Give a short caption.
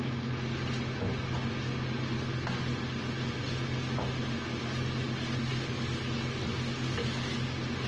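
Tuna and egg sizzling in a frying pan while a wooden spatula stirs and scrapes through them, with a few sharp knocks of the spatula against the pan.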